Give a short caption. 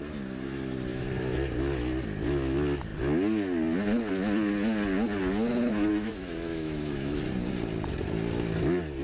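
A motocross bike's engine, heard from on board, is revved hard and repeatedly.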